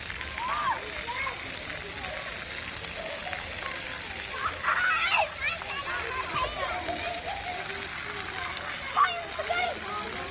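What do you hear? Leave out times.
Splash-pad water jets spraying steadily and splashing down onto wet concrete, with children's voices calling out now and then over it.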